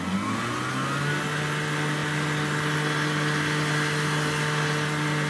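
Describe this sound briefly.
Electric stand mixer with a wire whisk running steadily.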